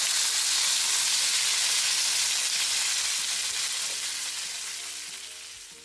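Rendang paste sizzling loudly as it hits a hot wok. The sizzle starts suddenly and dies down over the last couple of seconds.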